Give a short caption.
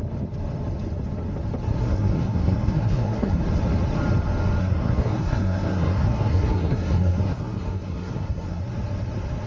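Glider's take-off run on a grass strip under aerotow, heard from the cockpit: a sudden start as it begins to roll.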